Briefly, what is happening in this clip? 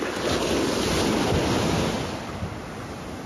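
Small waves breaking and washing up a sandy beach, the surf rising and falling, with wind buffeting the microphone.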